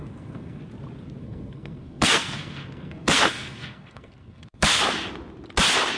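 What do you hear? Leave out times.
Shotgun shots at clapper rails in flight.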